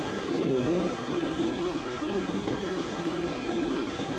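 Steady industrial machinery hum: a wash of mechanical noise with one constant mid-pitched tone that settles in about a second in.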